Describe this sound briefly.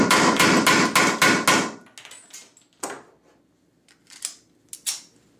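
Weihrauch HW94 blank-firing pistol.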